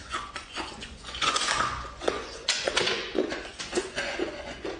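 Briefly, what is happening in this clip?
Biting and chewing hard frozen ice: rapid crunching and crackling.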